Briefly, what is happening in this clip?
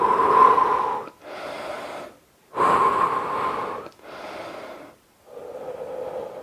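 A man breathing deeply and audibly to recover after a set of burpees.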